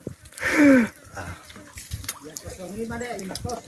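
A man's voice, quiet: a short vocal sound with a falling pitch about a second in, then faint low murmured speech near the end.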